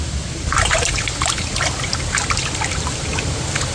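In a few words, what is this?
water splashing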